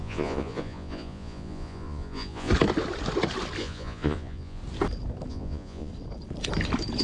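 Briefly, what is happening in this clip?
Wind on the microphone and water on the hull, with scattered knocks and rustles of fishing line and rod being handled in a plastic sit-on-top kayak.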